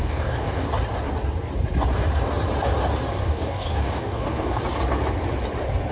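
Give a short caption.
Freight train of tank cars rolling slowly past: a steady low rumble with a few brief metallic squeaks and clicks from the wheels on the rails.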